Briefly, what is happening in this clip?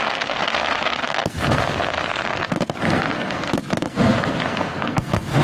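Aerial fireworks display.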